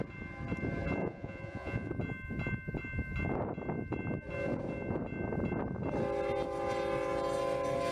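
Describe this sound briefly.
BNSF GE diesel locomotives approaching and sounding their air horn in several blasts.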